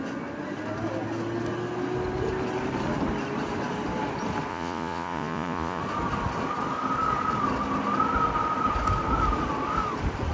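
Electric motorcycle riding in city traffic: its motor whine rises slowly in pitch over a steady bed of wind and road noise. A higher, wavering whine joins in the second half and drops away near the end.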